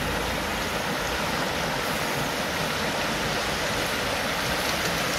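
Shallow river running over stones, a steady rushing. Near the end the sound jumps louder, with wind rumbling on the microphone.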